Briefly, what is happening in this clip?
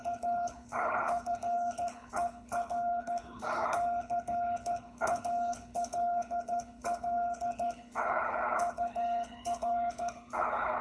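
Morse code sent by side-swiping a 1963 Vibroplex Lightning Deluxe key: a steady-pitched sidetone beeps in dots and dashes, with sharp mechanical clicks from the key's lever against its contacts. A steady low hum sits underneath.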